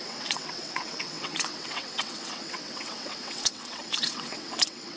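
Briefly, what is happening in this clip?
Steady high-pitched insect chirring.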